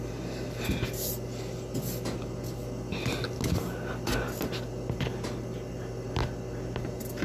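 A kitchen oven running with a steady low hum, with scattered short clicks and knocks, the loudest a few in the middle.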